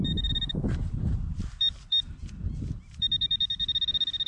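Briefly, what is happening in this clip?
Handheld metal-detecting pinpointer giving short, high beeps as it is swept over the grass.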